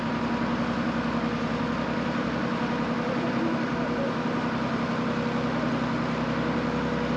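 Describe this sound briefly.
An engine running steadily at an even speed, with a constant low hum.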